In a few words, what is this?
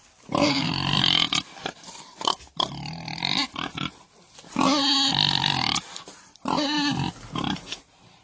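pig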